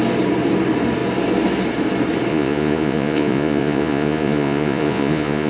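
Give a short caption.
Truck-mounted Tarrant leaf vacuum unit running steadily, a continuous engine-and-fan drone as it sucks up and shreds leaves.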